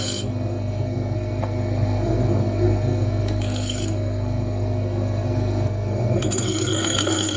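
An old Italian bench grinder's electric motor runs with a steady hum while a screwdriver tip is ground against its wheel three times: briefly near the start, again about three seconds in, and for a longer stretch near the end.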